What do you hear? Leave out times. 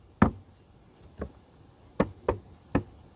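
Hammer driving nails into a wooden chair frame.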